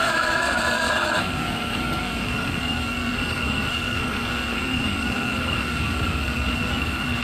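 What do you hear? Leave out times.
Gas torch flame heating an alloy wheel rim to soften the metal before a dent is pushed out.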